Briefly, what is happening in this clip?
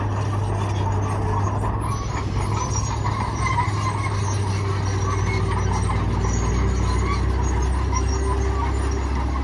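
Small crawler bulldozer's diesel engine running steadily as it pushes rock and dirt with its blade.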